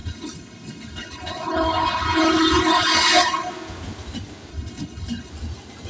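A KRL Commuter Line electric train sounds its horn as it approaches, one chord-like blast lasting about two seconds, over a low rumble of rolling stock.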